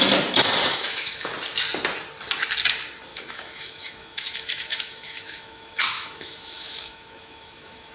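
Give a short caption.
A box of matches being handled and a match struck: rattling clicks and scraping.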